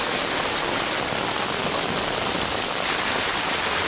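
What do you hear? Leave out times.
Steady rain falling on a tent, a dense even patter throughout.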